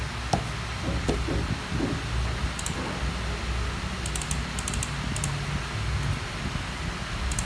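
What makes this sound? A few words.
chess pieces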